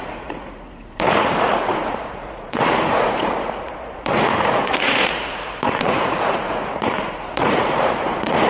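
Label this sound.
firework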